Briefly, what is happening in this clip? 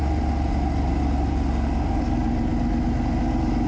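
Honda NC750X motorcycle's parallel-twin engine running while the bike is ridden.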